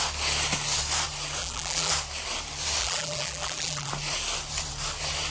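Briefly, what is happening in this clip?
A person and a dog walking through deep dry fallen leaves: steady crunching and rustling, step after step, over a low steady hum.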